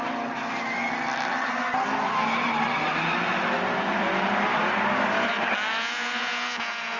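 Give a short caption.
Drift cars at full noise: more than one engine revving up and falling back at once, their pitches rising and dropping over one another, over continuous tyre squeal from sliding tyres.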